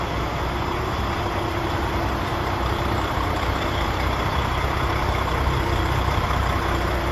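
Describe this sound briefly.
PACCAR MX six-cylinder diesel engine of a DAF XF105 tractor unit idling steadily.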